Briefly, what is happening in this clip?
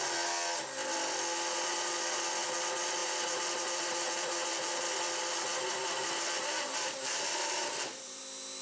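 X-Carve CNC router spindle driving an end mill through aluminium plate with heavy chatter.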